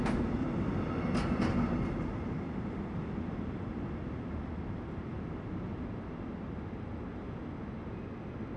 basel SBB station - Passing freight train
Passing freight train in Basel train station, measured from platform
Train de fret passant en gare de Bâle (capturé à quai)
Basel, Switzerland